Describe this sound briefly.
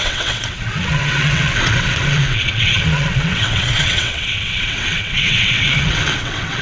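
Snowboard sliding and carving on packed snow: a steady scraping hiss that swells and eases with the turns, over a low wind rumble on the microphone.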